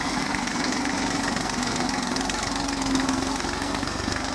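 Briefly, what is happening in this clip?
Diesel farm tractor engine running steadily under load as it pulls a tine cultivator through a cotton field.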